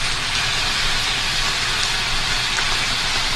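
Sliced bell peppers and onions sizzling steadily in a frying pan, with a couple of light knocks near the end.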